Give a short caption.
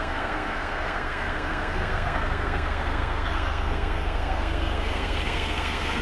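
Mercedes-Benz Actros 2545 tractor unit's 450 bhp diesel engine idling steadily, a low even hum.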